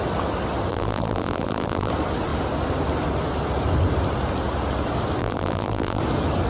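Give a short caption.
Fast river current rushing over rocks and riffles, a steady water noise, with a few brief low bumps.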